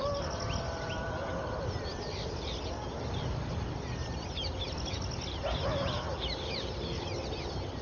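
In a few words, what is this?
birds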